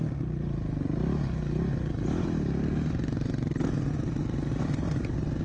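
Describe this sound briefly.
Single-cylinder four-stroke engine of a 2007 Yamaha YZ450F snowbike, ridden through deep powder.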